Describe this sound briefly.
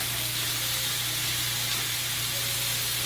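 Boneless, skinless chicken thighs sizzling in a hot, dry frying pan with no oil, frying in their own fat.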